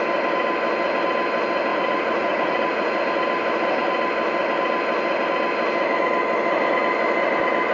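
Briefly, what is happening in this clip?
MTH RailKing ES44AC model diesel locomotive's Proto-Sound 3.0 sound system playing a steady diesel engine idle through its small onboard speaker.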